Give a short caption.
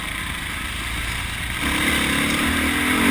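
Dirt bike engine heard from the rider's helmet camera while riding a forest trail.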